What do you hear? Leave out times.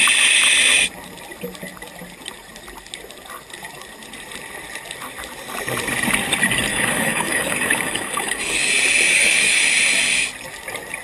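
Scuba diver breathing through a regulator, heard underwater.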